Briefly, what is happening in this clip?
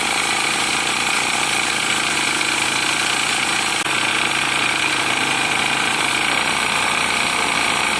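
Homemade belt-driven chainsaw powered by a Zubr walk-behind tractor's engine, running steadily while its chain cuts through a thick log.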